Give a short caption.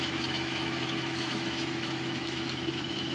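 John Deere 1025R compact tractor's three-cylinder diesel engine running with its PTO-driven offset flail mower engaged, a steady engine hum over the mower's noise. It fades gradually as the tractor drives away.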